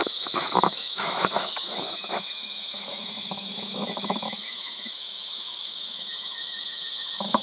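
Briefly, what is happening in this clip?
A steady, high-pitched drone of forest insects runs throughout.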